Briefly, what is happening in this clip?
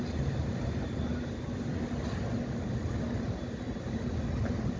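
PKP Intercity passenger coaches rolling slowly over a level crossing.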